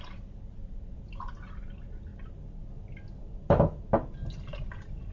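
Milk being poured from a drinking glass into a stainless steel pot of cocoa pudding powder, a soft splashing pour. About three and a half seconds in come two sharp knocks half a second apart, the loudest sounds here.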